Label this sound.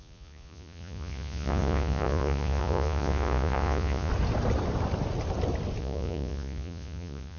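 thunderstorm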